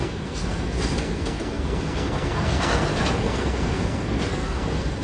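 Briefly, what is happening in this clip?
Open-top hopper cars of a BNSF coal train rolling past.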